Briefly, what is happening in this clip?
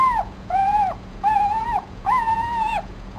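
Four-day-old papillon puppy crying: a string of about seven high squealing cries, each rising and falling in pitch.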